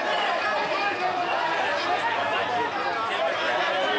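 Many voices talking and shouting over one another in a steady clamour: players celebrating a goal.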